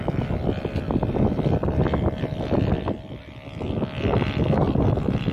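Gusty wind buffeting the microphone, over the faint drone of a model Piper Cub's 160-size twin-cylinder four-stroke nitro engine flying overhead. The wind eases briefly about three and a half seconds in.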